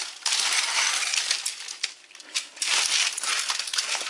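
The shattered Compaq Presario F500 laptop's sheet-metal shielding and plastic casing crunching, crackling and clinking as they are wrenched and pried apart by hand and with a claw hammer to work the CD drive loose. A short lull comes a little past one and a half seconds in.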